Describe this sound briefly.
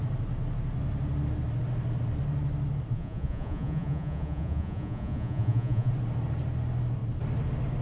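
Truck's diesel engine running steadily under way, a loud low rumble.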